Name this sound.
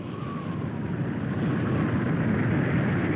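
tornado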